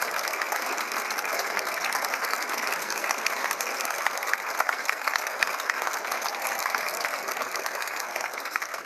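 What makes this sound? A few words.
audience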